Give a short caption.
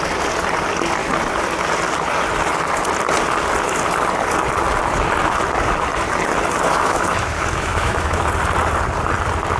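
A plus-size mountain bike (Trek Fuel EX 9.8 27.5 Plus) rolling over a gravel fire road. Its fat tyres crunch steadily over the stones and the bike rattles with many small clicks.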